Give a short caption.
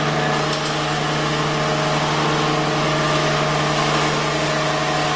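Steady industrial machinery noise in a robot work cell.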